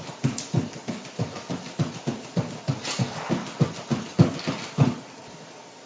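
Bare feet hopping quickly on a hardwood floor: a run of soft thuds about four a second, stopping about five seconds in.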